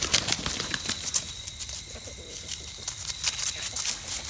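Light rustling and scattered crackles of footsteps through grass and dry fallen leaves.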